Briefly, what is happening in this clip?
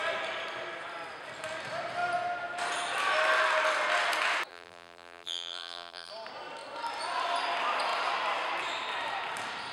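Basketball game sound in a gymnasium: a ball bouncing on the hardwood and a crowd of voices that swells several times into loud cheering, with sudden jumps in the sound where one game clip cuts to the next.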